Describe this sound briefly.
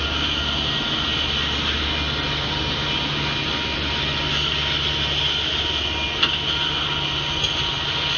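Refrigerated boxcars of a long freight train rolling past.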